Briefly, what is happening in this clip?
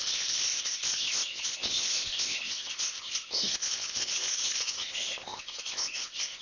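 A flock of caged budgerigars chirping and chattering continuously, many voices overlapping at once.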